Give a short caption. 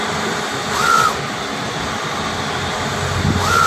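UV flatbed printer running while printing on acrylic: steady machine hum from the carriage and fans.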